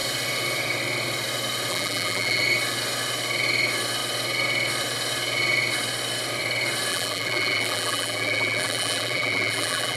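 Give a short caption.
Wood lathe running with a steady hum while a cutting tool scrapes wood from the inside of a spinning wooden banjo rim, truing it round. The rasping is steady.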